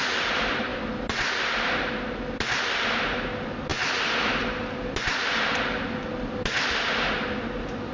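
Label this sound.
rifle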